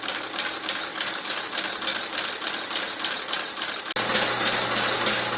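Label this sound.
stitching machine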